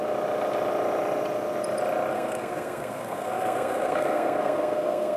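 Milling machine spindle running a short drill bit through 1144 steel, drilling a 1/4-20 clearance hole: a steady hum with a whine, easing briefly about two and a half seconds in.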